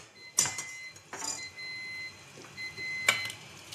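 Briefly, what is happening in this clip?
A utensil stirring broccoli florets in a stainless steel saucepan of boiling water.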